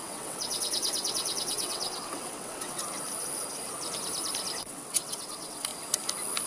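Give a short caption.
Outdoor insect chorus: a steady high-pitched drone.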